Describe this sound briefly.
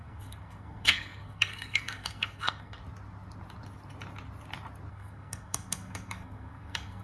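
Irregular small clicks and taps from unpacking and handling small plastic toy pieces and their packaging by hand.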